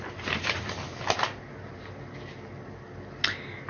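A few faint small clicks and rustles over low room tone, then one sharper click near the end.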